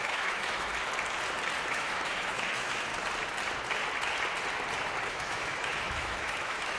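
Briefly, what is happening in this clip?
Concert hall audience applauding, a steady, even clapping that slowly dies away.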